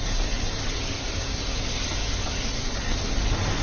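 Chicken pieces frying in oil with garlic and chili in a frying pan, giving a steady, even sizzle.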